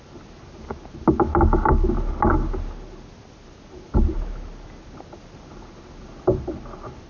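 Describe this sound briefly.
Knocking and clatter of a landing net and fishing gear against a plastic kayak hull.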